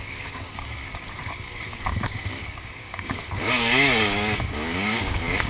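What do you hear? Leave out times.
KTM 300 EXC two-stroke dirt bike engine being ridden on a trail, revs climbing and dropping repeatedly as the rider accelerates and backs off, over a low rumble of wind and the clatter of the bike over rough ground.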